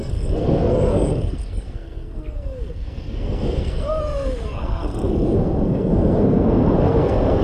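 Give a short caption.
Wind buffeting the action camera's microphone in flight under a paraglider, a heavy low rumble that swells and eases in gusts.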